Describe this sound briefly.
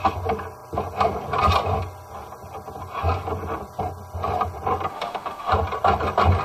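Irregular scraping and rattling of a sewer inspection camera's push cable being fed into and drawn back along a clay drain line, over a low steady hum.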